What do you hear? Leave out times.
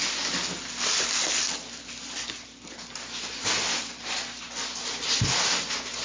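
Thin plastic takeout bag crinkling and rustling as hands unpack food, with sharp clicks and knocks as containers are handled and set down.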